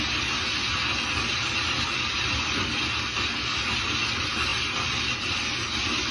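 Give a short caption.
Heavy rain and hail coming down in a storm, a steady dense hiss.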